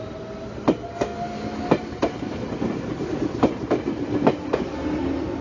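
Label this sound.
train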